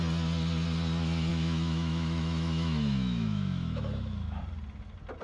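Motorcycle engine still running steadily with the bike on its side after the crash, then winding down in pitch and stopping about three seconds in. A few light knocks and clicks follow near the end.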